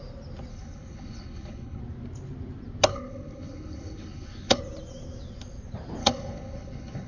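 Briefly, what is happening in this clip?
Needle-nose pliers working the spring clip onto a motorcycle chain's master link.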